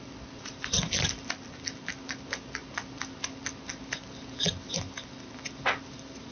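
Lionhead–Dutch mix rabbit biting into a whole raw cucumber with one loud crunch about a second in, then chewing it in quick, crisp crunches, several a second, that stop a little over a second before the end.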